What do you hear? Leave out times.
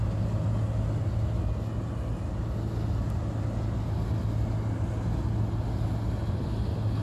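Gleaner A76 tracked combine running steadily under load while harvesting soybeans: a deep, even engine hum over the rush of its threshing and header machinery.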